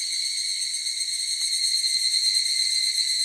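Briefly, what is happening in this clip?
Cicadas singing.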